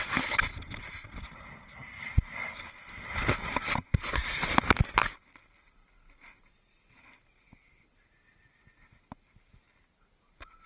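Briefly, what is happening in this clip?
Bursts of rustling and rubbing right against the camera's microphone as a hand handles the camera.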